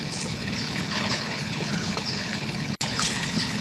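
Outdoor ambience with a steady faint background hiss, scattered light clicks and knocks, and a few short high chirps; the sound drops out briefly a little past halfway.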